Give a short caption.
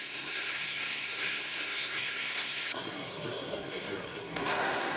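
Electric grinding machines working a small metal part.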